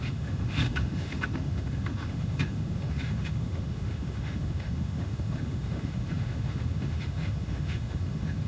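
A small hand carving tool paring walnut, making short scratchy cuts. A cluster of cuts comes about half a second in and another near the end, with scattered single strokes between, over a low steady hum.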